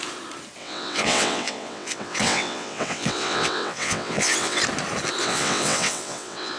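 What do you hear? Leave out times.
Axe chopping into a fallen log.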